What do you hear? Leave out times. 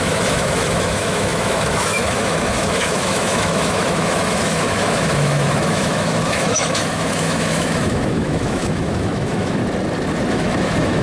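International 5288 tractor's diesel engine running steadily under load, driving a Vermeer 605M round baler that is baling cornstalks.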